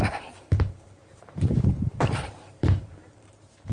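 Repeated thuds of sneakered feet landing on a wooden floor during kettlebell jump shrugs, each jump made holding a pair of kettlebells, with shoe scuffs between the landings. There are several sudden impacts across the few seconds.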